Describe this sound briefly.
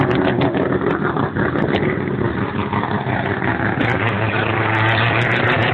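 Mazda3 race car with a 20B three-rotor rotary engine coming up at speed.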